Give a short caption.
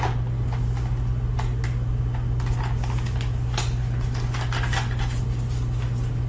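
Room tone: a steady low hum with scattered faint taps and clicks.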